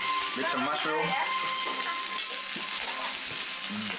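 Food sizzling steadily on an electric gourmet table grill, with a sharp clink of cutlery on a plate at the start and a lighter click about two seconds in.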